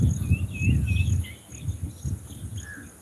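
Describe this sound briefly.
Outdoor ambience of small birds chirping and insects buzzing steadily.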